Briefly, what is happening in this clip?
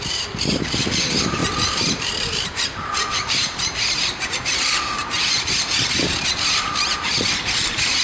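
Young monk parakeets chattering with a continuous stream of harsh, rapid, scratchy squawks.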